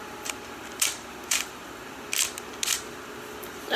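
Plastic 3x3 puzzle cube having its layers turned by hand, each turn giving a sharp plastic click. There are about six clicks at uneven spacing, the loudest about a second in.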